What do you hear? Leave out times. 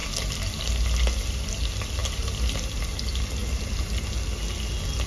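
Hot oil sizzling steadily in a pressure cooker as cumin, ginger and sliced garlic fry in it for a tempering, with scattered sharp crackles and pops.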